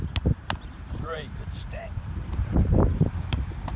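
Wind buffeting the microphone in low gusts, with a few sharp knocks; the last, about half a second before the end, fits a football smacking into a goalkeeper's gloves as it is caught.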